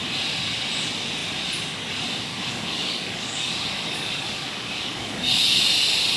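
Garden ambience: a steady high hiss with a few faint, brief high chirps, then a louder hissing buzz that starts near the end.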